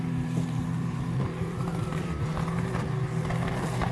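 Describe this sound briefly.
Modified pulling tractor's big V-engine running flat out under load as it drags the sled down the dirt track, a loud, steady, rough engine noise.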